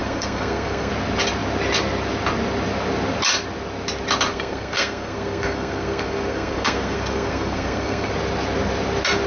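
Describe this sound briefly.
Sparse, irregular metallic clicks and taps of a spanner working the rear wheel axle nut of an upside-down mountain bike.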